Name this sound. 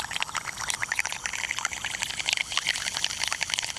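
air bubbling water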